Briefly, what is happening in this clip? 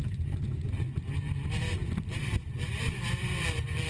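Folkrace car's engine heard from inside the cabin, driven hard on a dirt track: the revs keep rising and falling through throttle lifts and gear changes, over a heavy low rumble.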